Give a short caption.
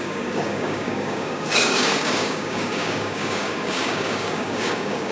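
Kibbeh-forming machine running steadily with its conveyor belt, a constant mechanical hum with a thin high whine.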